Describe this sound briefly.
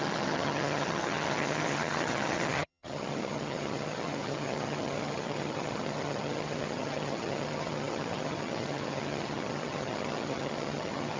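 Shallow rocky river rushing and splashing over stones in a steady, even rush.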